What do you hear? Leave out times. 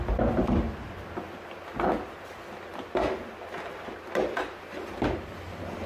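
Plastic vacuum cleaner housing being handled and fitted together during reassembly: a series of separate knocks and clicks.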